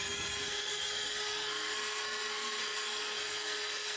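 Handheld rotary tool running at a steady speed with an even high whine, its small grinding bit held against the epoxy coat of a wooden lure to smooth it down.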